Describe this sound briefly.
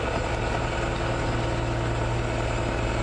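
Heavy diesel construction machinery, such as an excavator, running steadily.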